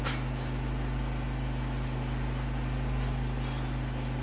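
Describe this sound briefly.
Steady low mechanical hum at an even level.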